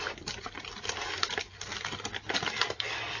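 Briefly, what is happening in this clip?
Cardboard box and clear plastic packaging being handled: crinkling, rustling and clicking as a plastic tray is slid out of the box.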